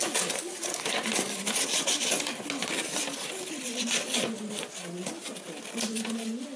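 Scissors snipping through paper in quick, irregular cuts, while a person hums a wandering tune.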